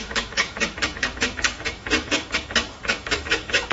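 Edge of a metal palette knife tapping and dabbing on watercolour paper, laying in stone-wall marks: a rapid, slightly uneven run of faint light ticks, several a second.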